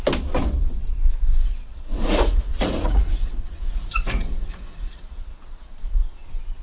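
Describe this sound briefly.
Steel tarp arm and its set-screw collar being worked loose and slid off the tarp roller shaft of a side dump trailer: a few short scrapes and clunks of metal on metal.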